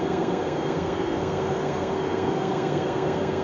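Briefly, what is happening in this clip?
Steady background hum and hiss with a faint low tone, like room ventilation or an idle amplified speaker.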